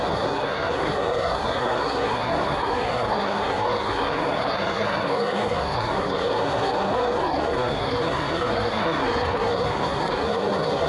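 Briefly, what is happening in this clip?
Steady outdoor night background of hum and noise.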